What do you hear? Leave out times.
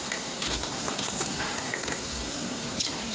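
A steady hiss with a few light clicks and clatters as small carburetor parts are handled.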